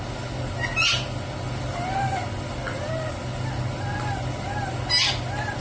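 Puppy whimpering softly in a series of small rising-and-falling whines, with two short, sharp, high-pitched squeals, about half a second in and again near the end.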